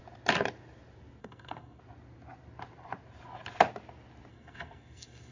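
Scattered plastic clicks and knocks from the parts of a new upright vacuum cleaner being handled and fitted together by hand, with a scraping knock about half a second in and the sharpest click about three and a half seconds in.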